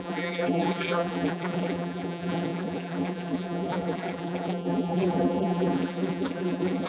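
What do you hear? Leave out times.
Large conventional big-game fishing reel being cranked by hand, its gears clicking and ratcheting continuously while a fish is reeled in, over a steady background of boat and wind noise.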